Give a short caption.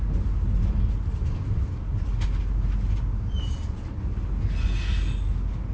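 Running noise of a Metronom double-deck passenger coach under way, heard from inside: a steady low rumble of wheels on track, with several short bursts of hiss and light clicks.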